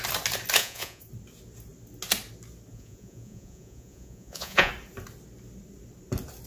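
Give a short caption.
A deck of tarot cards being shuffled and handled by hand.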